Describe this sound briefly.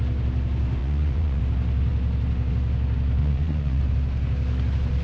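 Lorry's diesel engine droning steadily with road noise, heard inside the cab while cruising on a rain-wet motorway. It is a deep, even rumble with a constant hum over it.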